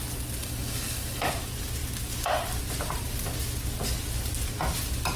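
Garlic fried rice with bacon sizzling in a nonstick skillet while it is stirred with a slotted spatula and a wooden spoon; several sharp taps and scrapes of the utensils against the pan, the loudest nearly two and a half seconds in.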